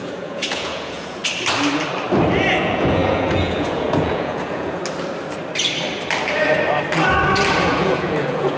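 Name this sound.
pelota ball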